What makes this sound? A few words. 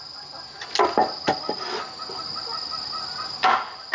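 machete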